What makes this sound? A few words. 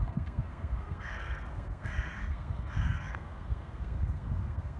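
bird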